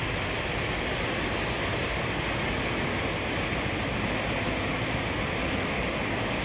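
Steady, loud drone of parked semi trucks idling, an even noise with a faint low engine hum underneath that does not change.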